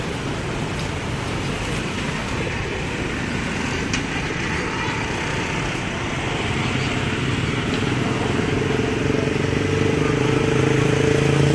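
Steady city traffic noise. From about halfway a vehicle engine's low note grows louder, then cuts off shortly before the end.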